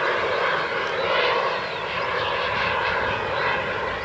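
Small gas turbine of a radio-controlled Vampire model jet in flight, heard at a distance as a steady whooshing whine.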